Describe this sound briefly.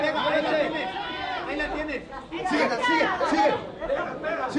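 Several voices of spectators and corner people shouting and talking over one another, sounding like a large hall.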